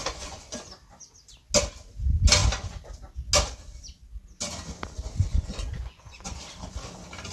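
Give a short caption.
Shovel scraping and digging into dry, stony earth in repeated strokes, with a few sharp strikes against stones.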